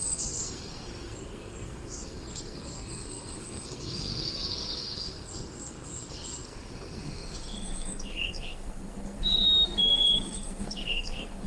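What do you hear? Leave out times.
Wild birds singing faintly.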